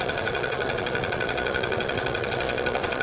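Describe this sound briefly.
Film projector running, a steady rapid clatter from its mechanism with a faint motor whine.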